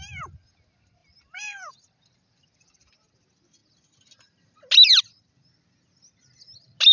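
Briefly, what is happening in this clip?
Indian ring-necked parakeets calling.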